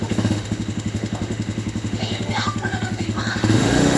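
Small quad ATV engine idling with a fast, even putter; it gets louder near the end.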